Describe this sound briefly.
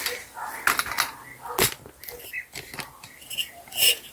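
Cordless drill/driver driving a screw: a brief burst.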